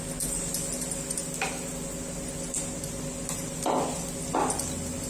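Steel spoon scraping and tapping on an iron tawa while spreading chila batter in circles: a few short scrapes and clicks, the two loudest and longest about three and a half and four seconds in, over a steady low hum.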